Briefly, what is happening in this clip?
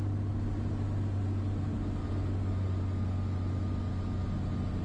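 Bellanca Turbo Viking's engine and propeller droning steadily, heard from inside the cabin on final approach.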